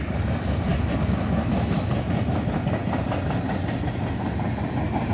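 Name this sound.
freight train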